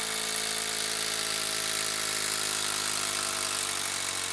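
HILTI 12-volt brushless impact driver hammering steadily under load as it drives a long screw into a wood round. It runs at an even pitch and level and stops near the end.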